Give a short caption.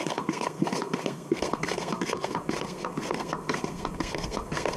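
Hand pump of an AMMO aerator foam sprayer being pumped up.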